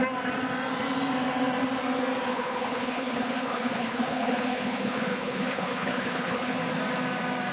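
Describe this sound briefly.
A pack of racing karts' small two-stroke engines running together at high revs, many engine notes overlapping in a continuous drone whose pitches drift up and down as the karts go through the corners.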